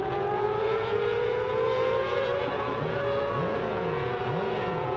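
Mini sprint cars racing on a dirt oval: several engines at high revs blend into a steady drone whose pitch slides slowly up and down. A little past the middle one engine's note climbs and drops twice in quick succession.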